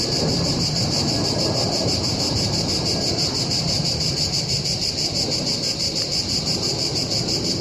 Monsanto Forest Park, Lisboa, Portugal - #WLD2016 Monsanto Soundwalk listening point 1
#WLD2016
sound notes: soundscape close and loud, doors slamming, car tires reveal the surface they are driving on, voices and shrieks of children, cicada mating calls come in loud waves, an airplane descends, a group of teenage hikers, boots stomping on fallen pine needles